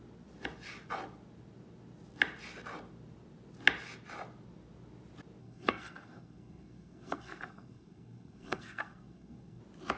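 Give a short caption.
Kitchen knife slicing a block of boiled tempeh into thin strips on a wooden cutting board.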